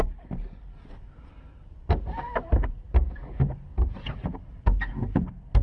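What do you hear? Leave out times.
White Max tint squeegee being worked over the wet rear window glass: irregular knocks and clicks with short squeaks as the blade drags on the glass.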